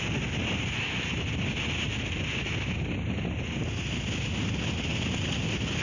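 Strong wind buffeting the microphone in a steady low rumble, over the wash of shallow sea water.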